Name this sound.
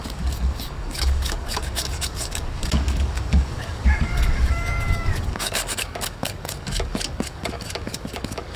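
knife scraping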